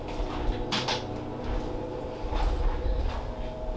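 Handling noises from gloved hands working in a clear plastic egg tub: a sharp double clack about a second in, with softer knocks after it, over a steady faint hum.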